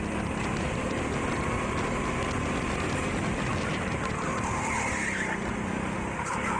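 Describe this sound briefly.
Go-kart engine running at speed, heard from the driver's seat.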